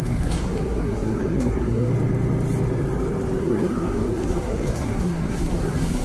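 City bus's diesel engine idling at a standstill, a steady low rumble.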